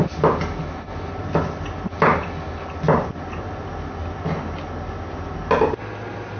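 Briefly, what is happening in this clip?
Kitchen utensils and dishes clinking and knocking during food preparation.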